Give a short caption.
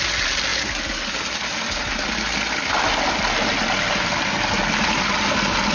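A stream of water running hard into a large stainless-steel pot.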